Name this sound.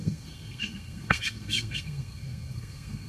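animal call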